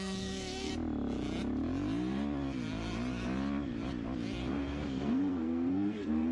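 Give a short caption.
GasGas MC250 two-stroke motocross bike pulling away and riding hard on sand.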